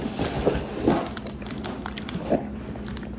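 A child chewing gummy candy close up: wet, clicking chewing and lip sounds, broken by a few short hums, the strongest about half a second in. A plastic candy wrapper crinkles lightly near the end.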